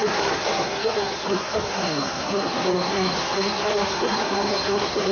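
Bissell bagless upright vacuum cleaner running as it is pushed back and forth across a rug: a steady motor hum with a thin high whine, its pitch wavering a little.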